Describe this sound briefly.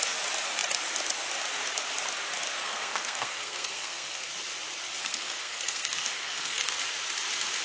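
Model trains running on sectional track.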